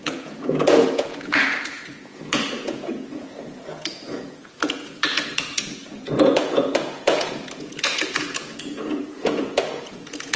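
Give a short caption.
A metal vise screw being cranked tight on a Nikon CoolPix compact camera, with irregular clicks, creaks and sharp cracks as the camera's plastic body and lens housing are crushed between the jaws.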